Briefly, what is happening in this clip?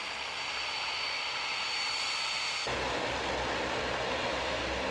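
Airliner engines running at close range: a steady rumble with a high turbine whine.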